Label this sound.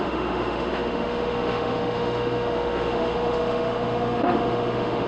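cooking pot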